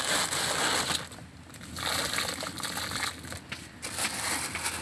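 Large steel pot of chicken curry bubbling and being stirred, sloshing in three bursts of rushing, crackly noise, each one to two seconds long.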